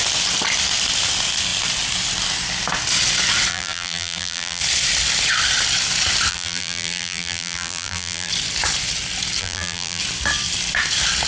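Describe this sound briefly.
Peeled hard-boiled eggs sizzling in hot mustard oil and turmeric in a stainless steel skillet, with scattered sharp clicks and knocks as a spoon turns the eggs against the pan.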